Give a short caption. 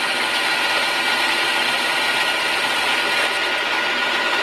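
Converted E1N metal lathe running steadily while turning a workpiece under CNC control: a continuous mechanical whir from the spindle drive and gears, with a few held tones.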